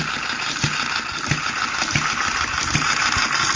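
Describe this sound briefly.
One-third scale model New Holland gas engine running, with a steady rapid clatter of sharp metallic clicks and rattles over a constant hiss.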